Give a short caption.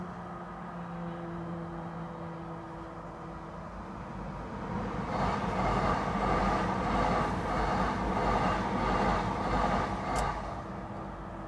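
c2c Class 357 Electrostar electric multiple unit passing over a level crossing.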